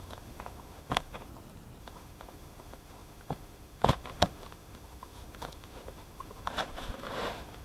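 Handling noise right at the microphone: scattered sharp clicks and taps of a hand on the camera and something plastic, with two louder knocks around the middle and a brief crinkly rustle near the end.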